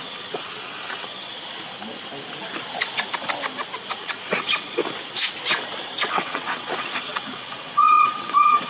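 Steady high-pitched insect chorus in forest, with a few sharp clicks in the middle and three short rising-and-falling calls near the end.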